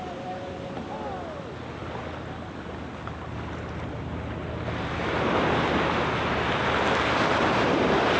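Small waves washing onto a sand beach; the surf builds from about halfway and peaks as a wave breaks and rushes in near the end.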